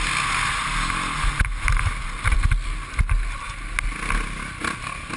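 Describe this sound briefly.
Motocross bike engine revving hard and backing off again and again as it is raced over a dirt track, heard from a helmet camera, with loud surges and short lulls.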